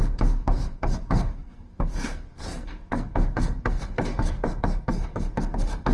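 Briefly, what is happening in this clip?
Chalk writing on a blackboard: quick, dense taps and scratches of the chalk stick as characters are written stroke by stroke, in runs broken by brief pauses.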